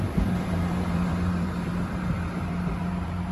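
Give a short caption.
Irish Rail 22000-class InterCity diesel multiple unit pulling away from the platform. Its diesel engines give a steady low hum that fades as the train draws off.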